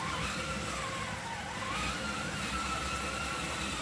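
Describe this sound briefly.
An RC rock crawler's electric motor and gears whining, the pitch rising and falling with the throttle as it drives through shallow water.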